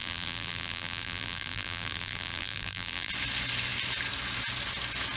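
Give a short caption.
Onions and tomatoes sizzling steadily in a hot frying pan as white wine is poured in.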